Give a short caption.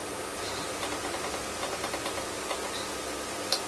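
Low steady electrical hum from bench equipment.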